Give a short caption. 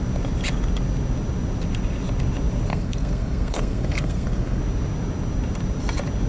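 Irregular sharp plastic clicks and light handling sounds as wires are pushed into IDC terminal blocks and the blocks are snapped closed with a small screwdriver.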